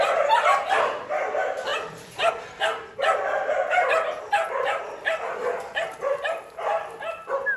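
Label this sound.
dogs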